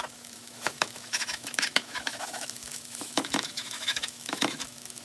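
Spatula edge chopping down through a thin egg omelette onto a nonstick frying pan: a series of sharp, irregular taps over a faint sizzle and a faint steady hum.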